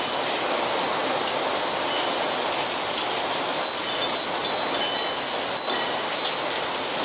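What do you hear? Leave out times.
Steady rain pouring down onto a yard and street, an even hiss with no letup. Short high ringing tones sound now and then through it.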